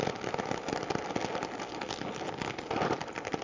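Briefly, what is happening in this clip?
Brazing torch flame hissing steadily on a fluxed cast-iron joint, with many small clicks throughout, as bronze brazing rod is fed in and melted.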